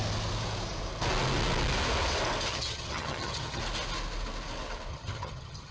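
Box truck's cargo box striking the steel crash beam and rail bridge: a sudden crash about a second in, with more crunching and clatter around three seconds in, over truck and traffic noise.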